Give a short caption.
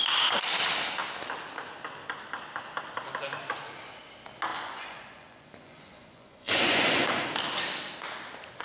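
Plastic table tennis ball clicking off bats and the table, in single bounces between points and quick runs of clicks during rallies.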